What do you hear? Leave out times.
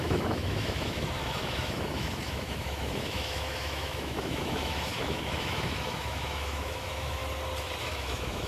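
Wind buffeting the microphone in an open field, over the faint steady drone of a distant engine.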